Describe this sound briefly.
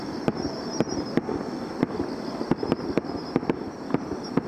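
Distant fireworks going off in a rapid string of pops, bangs and crackles over a continuous rumble.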